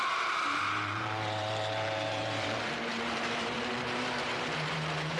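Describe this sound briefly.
Monster-film soundtrack.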